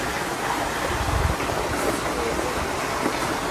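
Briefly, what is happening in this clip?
Steady rushing water noise, like rain or a nearby stream.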